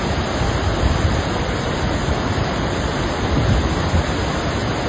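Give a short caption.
Steady rushing of a shallow, rocky river.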